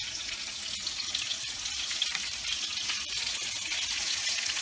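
Fish fillets frying in oil in a frying pan: a steady sizzling hiss with scattered small crackles.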